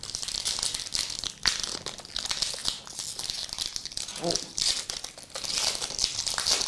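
Foil wrapper of a 2023-24 Marvel Annual trading card pack crinkling and tearing as it is pulled open by hand, a dense crackle with a few sharp ticks.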